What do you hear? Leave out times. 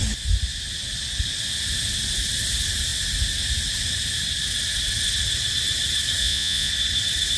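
Insects, cicadas or crickets, droning steadily in a shrill chorus held at several pitches, with a low rumble underneath.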